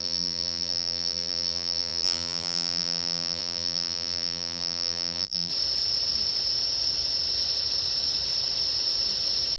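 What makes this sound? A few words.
crickets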